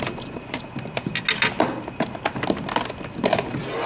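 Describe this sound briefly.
Scattered clicks, knocks and light metallic clinks of small objects being handled: a just-opened combination lock and the props around it.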